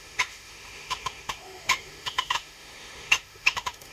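Sharp, irregular metallic clicks and taps from a Suzuki FZ50 moped piston and its new rings being worked by hand inside the cylinder barrel during a tight dry fit. The clicks come faster near the end.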